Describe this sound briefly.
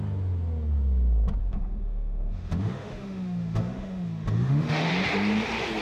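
2023 Toyota GR86's 2.4-litre flat-four exhaust.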